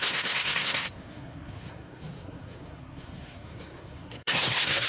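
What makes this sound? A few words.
sanding block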